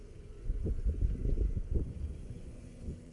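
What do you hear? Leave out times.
Pit bike's Lifan 125cc single-cylinder four-stroke engine running while riding.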